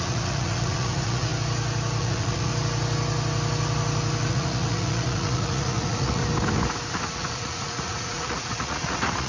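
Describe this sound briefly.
Motorboat engine running under way, with wind and water rushing.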